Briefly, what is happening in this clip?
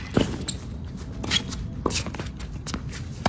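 Tennis rally: sharp racquet strikes on the ball and ball bounces at irregular intervals.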